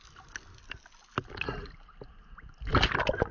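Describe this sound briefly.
Water gurgling and sloshing, heard underwater, in several irregular bursts.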